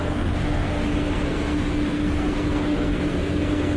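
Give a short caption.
Inside a 203-series passenger car fitted with its own power generator: the generator's steady drone with a constant hum, mixed with the train's running noise.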